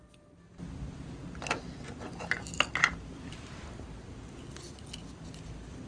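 A few short sharp clicks and taps of a small hard plastic container being handled, the loudest bunched about two seconds in, over a faint steady hiss.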